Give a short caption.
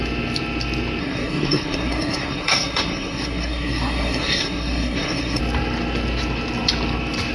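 Eating by hand from a plate of barbecued chicken over a steady background hum.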